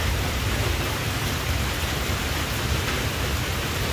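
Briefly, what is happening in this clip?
A steady rushing noise with a heavy low rumble underneath, much like rain, with a few faint ticks.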